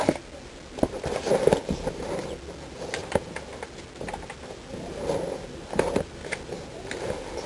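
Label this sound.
handling noise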